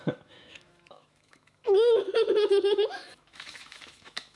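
A young girl laughs, a high, shaking laugh lasting about a second, beginning about two seconds in. Near the end come faint crinkles and ticks as a packet of candy powder is handled and tipped out.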